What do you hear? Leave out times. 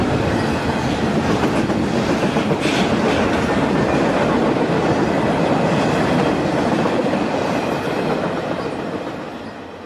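Cars of an intermodal freight train, double-stack containers and trailers on flatcars, rolling past with a steady rumble and the clickety-clack of wheels over the rail joints.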